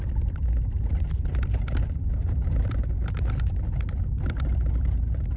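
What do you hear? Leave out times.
Vehicle driving over a rough stubble field, heard from inside the cab: a steady, loud low rumble with frequent rattles and knocks from the bumpy ground.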